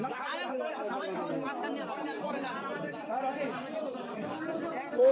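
Several men's voices talking over one another in a crowded room, a steady murmur of overlapping speech with no one voice leading until a single louder voice breaks in near the end.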